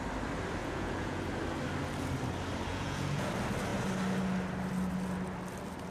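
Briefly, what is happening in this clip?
Street traffic: a steady low hum.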